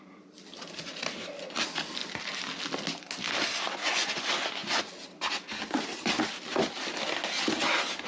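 Cardboard box flaps and a styrofoam packing insert being handled during unboxing: rustling, scraping and many small knocks, starting about half a second in.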